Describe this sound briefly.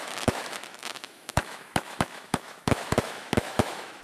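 A 49-shot firework cake firing: rapid sharp bangs one after another, with the crackle of bursting gold glitter stars.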